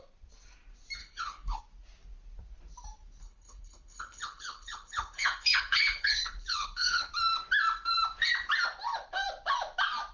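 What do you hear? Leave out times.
Cockapoo puppies whining: short high cries that fall in pitch, coming in quick runs.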